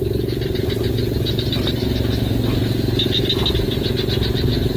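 A steady low drone like a distant engine runs throughout. Over it come rapid trains of short, high pulsing frog calls from the swamp, loudest a little past the middle.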